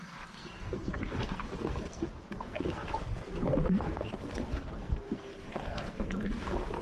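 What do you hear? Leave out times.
Kayak paddle strokes: a double-bladed paddle dipping and pulling through calm river water.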